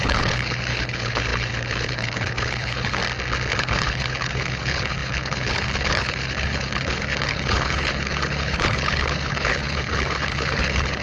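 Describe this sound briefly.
Motorbike engine running steadily while riding, under an even rushing noise.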